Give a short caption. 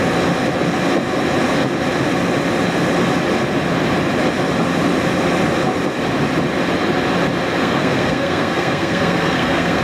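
Steady road and wind noise inside a car cruising at motorway speed, with a low engine hum underneath.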